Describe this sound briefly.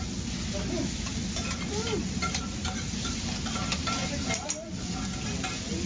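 Meat, shrimp, onions and nopales sizzling steadily on a steel flat-top griddle, while metal spatulas scrape and tap across the plate in scattered sharp clicks and clanks.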